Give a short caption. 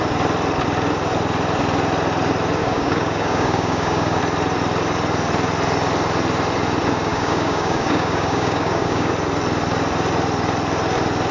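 Castel Garden lawn tractor's engine running steadily as it drives along towing a trailer loaded with firewood.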